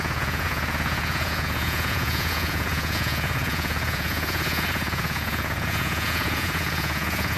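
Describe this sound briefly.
A UH-60 Black Hawk's twin turboshaft engines running on the ground with the main rotor turning: a loud, steady, rapid rotor beat over an unchanging turbine whine.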